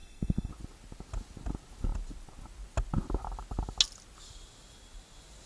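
Soft, irregular thumps and rustles of a carp being handled on a padded vinyl unhooking mat, with one sharp click about four seconds in, after which it goes quieter.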